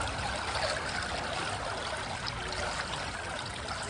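Swimming-pool water trickling and lapping steadily.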